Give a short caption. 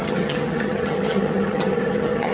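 A steady mechanical hum with a few clicks and clatters.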